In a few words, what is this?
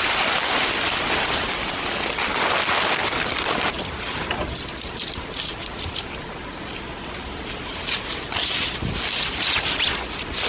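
tent fabric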